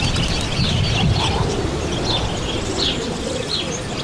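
Birds calling in short, scattered chirps over a faint outdoor background.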